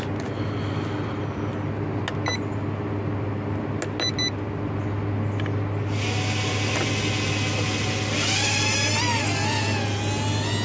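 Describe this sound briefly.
Small quadcopter's tiny motors whining.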